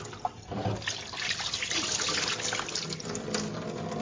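Kitchen tap running into a stainless steel sink while a raw chicken is rinsed in a metal bowl under the stream, the water splashing off the bowl and into the sink, with a few light clicks of the bowl.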